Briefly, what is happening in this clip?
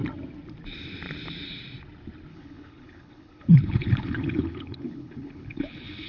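Scuba diver breathing through a regulator, heard underwater through the camera's housing.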